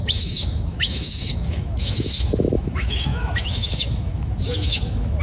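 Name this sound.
animal calls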